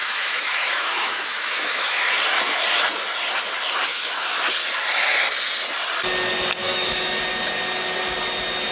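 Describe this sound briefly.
Vacuum cleaners running steadily as their nozzles are run over cats' fur, a constant drone and airflow hiss.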